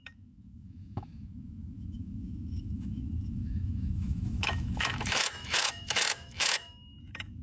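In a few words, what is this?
impact wrench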